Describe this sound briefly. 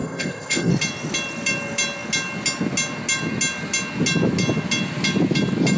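A WCH mechanical crossing bell on an activated railroad crossing signal ringing continuously in rapid, even strokes.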